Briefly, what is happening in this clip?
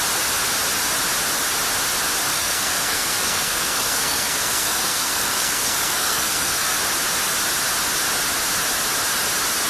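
General Electric F110-GE-100 afterburning turbofan running on a test stand in a hush-house test cell. It first runs with a high whine over its roar.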